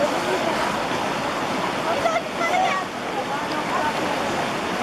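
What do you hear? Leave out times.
A rocky mountain stream rushing steadily, with faint voices calling now and then over the water.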